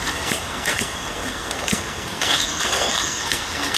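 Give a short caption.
A shallow creek trickling steadily.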